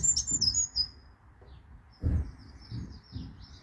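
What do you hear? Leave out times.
Wild birdsong.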